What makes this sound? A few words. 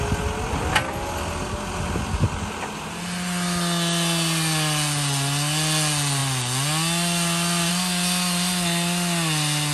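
chainsaw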